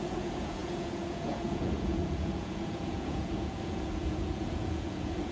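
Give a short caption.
Docklands Light Railway train running along its track, heard from inside the front of the car: a steady rumble of wheels on rail with a steady hum over it.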